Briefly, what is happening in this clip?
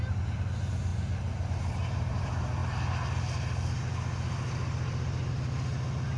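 Diesel locomotive hauling a Metra commuter train past.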